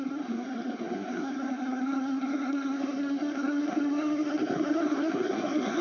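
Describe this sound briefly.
Model gas-turbine engine of a large scale BO-105 helicopter spooling up.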